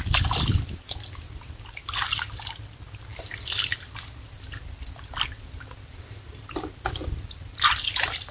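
Hands working through shallow muddy water: small, faint splashes and drips coming and going every second or two, as water runs off the fingers.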